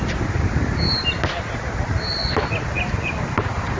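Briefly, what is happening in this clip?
Basketball dribbled on an outdoor hard court.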